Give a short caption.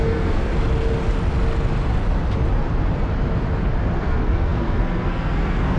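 City street traffic noise: motor vehicles such as cars and buses running and passing.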